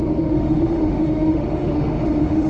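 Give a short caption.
Singapore MRT train running, heard from inside the passenger car: a steady hum and rumble of wheels and motors.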